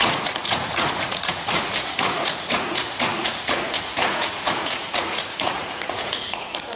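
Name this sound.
tap shoes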